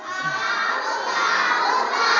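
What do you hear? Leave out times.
A large group of young children singing together at full voice, many voices overlapping.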